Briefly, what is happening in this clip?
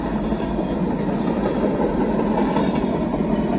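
Union Pacific freight train's covered grain hopper cars rolling past with steady wheel-on-rail noise.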